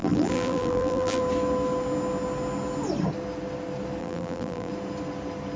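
Desktop OpenBuilds CNC router's stepper motors whining as the machine moves: after a sharp click, the whine rises over a quarter second, holds steady for a few seconds, and falls away. A fainter steady hum carries on to the end.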